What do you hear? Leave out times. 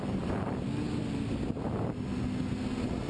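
Motors and propellers of a TBS Discovery quadcopter running steadily in flight, heard from its onboard camera, with air rushing over the microphone.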